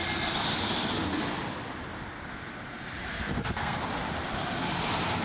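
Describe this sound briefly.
Intercity buses passing at speed on a highway, engine and tyre noise swelling as each one approaches and fading as it goes by, several times over. Two brief dropouts break the sound.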